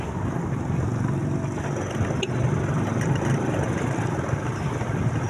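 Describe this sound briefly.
Motorcycle engine running on the move, with steady road and wind noise on the microphone.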